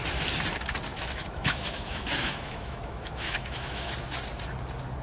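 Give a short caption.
Dry fallen leaves rustling and crackling under a terrier's paws as it scrambles about and jumps at a tree trunk.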